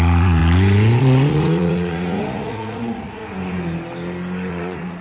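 KTM X-Bow GT's turbocharged 2.0-litre four-cylinder engine revving hard as the car accelerates away. Its pitch climbs, drops at a gear change about three seconds in, then climbs again while the sound fades into the distance.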